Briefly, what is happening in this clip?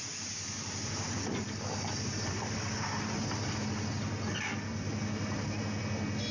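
Heavy diesel engines of a Scania dump truck and a Caterpillar excavator running steadily.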